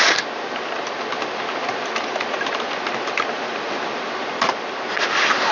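A few isolated sharp clicks from fingers pressing on and handling an HP Pavilion dv6000 laptop, over a faint steady hiss: one click right at the start and a louder one about four seconds in.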